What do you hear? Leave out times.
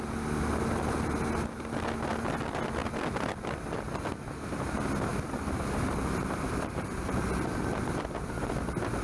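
BMW R1200GS flat-twin boxer engine running under way, with wind rushing over the camera microphone.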